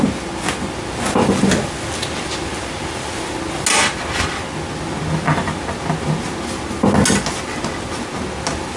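Shelf brackets being pushed into their holes inside a SteakAger dry-aging cabinet, with hands knocking against its walls: scattered clicks and knocks in about four clusters, the sharpest about three and a half seconds in.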